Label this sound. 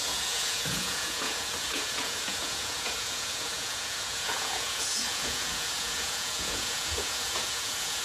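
frying meat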